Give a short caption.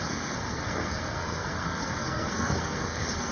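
Outdoor ambience: a steady low rumble with faint, thin, high bird chirps scattered through it.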